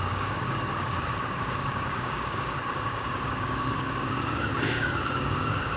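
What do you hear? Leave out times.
Aprilia Tuono motorcycle engine running as it is ridden, heard from a camera mounted on the bike.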